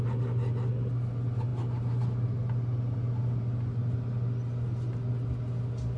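Steady low hum of a running kitchen appliance, with a few faint light clicks in the first two seconds.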